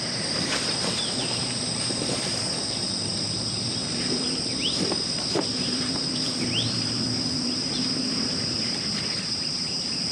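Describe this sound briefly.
Steady summer insect chorus, a continuous high shrill at two pitches, with scattered short bird chirps and a low hum underneath.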